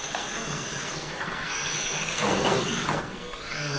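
Electric 1/12-scale RC pan cars racing, their motors whining high and the pitch falling and rising again several times as the cars brake and accelerate.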